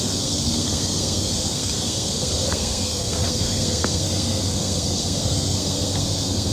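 Steady high-pitched chorus of summer insects that holds level throughout, with a few faint clicks.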